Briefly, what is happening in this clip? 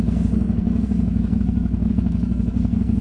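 ATV engine running steadily at an even, unchanging pitch.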